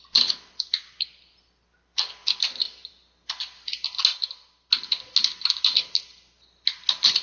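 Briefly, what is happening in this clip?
Typing on a computer keyboard.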